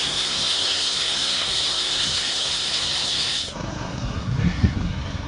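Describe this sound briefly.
Chicken hearts and sliced green peppers sizzling in oil in a frying pan, a steady hiss.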